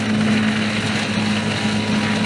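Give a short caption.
Kraffter tractor-mounted forestry mulcher running steadily, its PTO-driven rotor whirring as it chews through dry brush and small branches, over the steady hum of the tractor engine under load.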